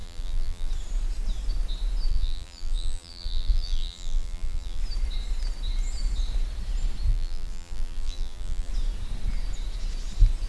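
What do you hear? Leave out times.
Small songbirds chirping over and over, short high notes that often fall in pitch, over a steady low rumble.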